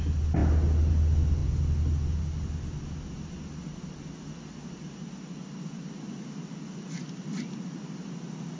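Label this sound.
rumble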